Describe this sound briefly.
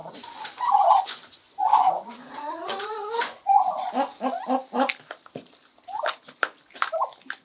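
Chickens clucking and calling.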